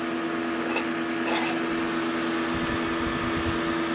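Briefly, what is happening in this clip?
Steady hum of the test jig's electric cooling fan, blowing over a heated motorcycle cylinder barrel.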